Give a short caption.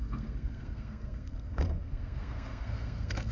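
A low steady rumble.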